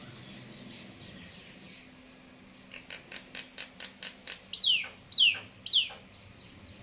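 Myna calling: a quick run of about eight clicking notes, then three loud whistles that slide steeply down in pitch, about half a second apart.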